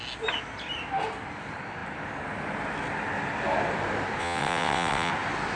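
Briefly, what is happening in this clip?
Two sharp clicks.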